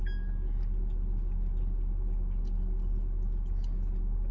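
Steady low hum of a car engine running, with a short high beep about a quarter second in and a few faint clicks.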